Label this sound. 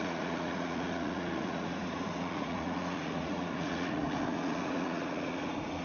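engine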